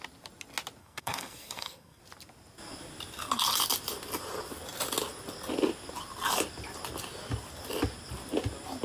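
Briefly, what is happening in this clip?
Close-miked eating sounds: chewing of fish curry and rice with scattered clicks.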